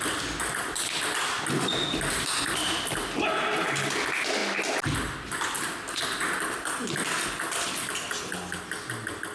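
Table tennis ball being struck by bats and bouncing on the table during rallies, sharp pocks at irregular intervals, with a quick run of small bounces near the end.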